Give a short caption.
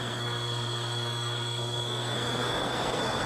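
Electric motor and pusher propeller of a Bixler2 foam RC plane running with a steady high whine, heard from the plane's onboard camera. Heavy rushing air over the airframe and microphone swells several times as the plane is buffeted in high wind.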